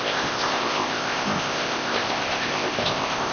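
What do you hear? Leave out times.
Steady rain falling, with faint ticks of individual drops.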